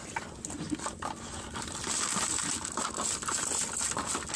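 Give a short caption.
Red mesh fishing net, wet and holding a shrimp catch, rustling and crackling as hands shake and work it, with dense rapid clicks.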